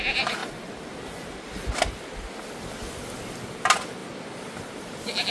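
Livestock bleating twice, short quavering calls near the start and near the end. Between them, two sharp knocks of a shovel blade striking the ground, the loudest sounds.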